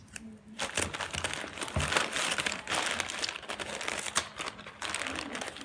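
Crumpled newspaper crinkling and crackling under the hands as masking tape is wrapped and pressed onto a wadded-paper armature, with many small irregular clicks.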